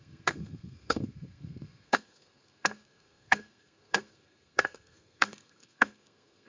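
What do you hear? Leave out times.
Hatchet chopping into an upright split half-log to hew it flat for a wooden plate.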